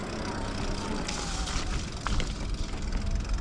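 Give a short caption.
Electric bike motor whining steadily under power over a low rumble of tyres on rough, wet asphalt.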